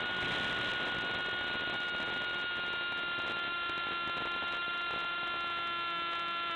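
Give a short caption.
Brushless electric motor and propeller of a Dynam Hawk Sky RC plane whining steadily under power, with a hiss, its pitch drifting slightly lower.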